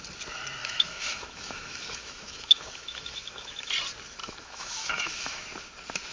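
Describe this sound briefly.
Hunting dogs squealing and whining excitedly in their plywood kennel boxes.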